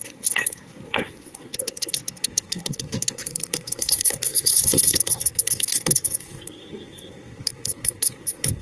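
Chalk sticks being crushed on a hard floor. A few sharp cracks come first, then a dense run of crunching and crackling with a gritty grinding around the middle, and a quick string of small ticking crackles near the end.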